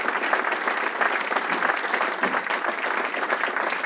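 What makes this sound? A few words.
audience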